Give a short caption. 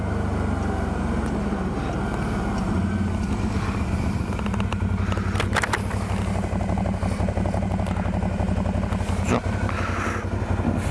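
TGB Blade 1000 quad's V-twin engine running as the bike slows, pulls off the road and comes to a stop, still running. Wind noise on the helmet microphone and a few clicks and knocks are heard over it.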